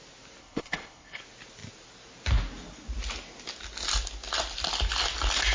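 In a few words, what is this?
card pack wrapper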